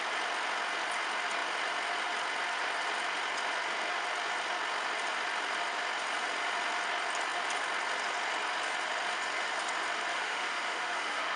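Metal lathe running with its steel workpiece spinning between chuck and tailstock centre: a steady mechanical whir from the spindle and gearing, with a faint steady whine over it.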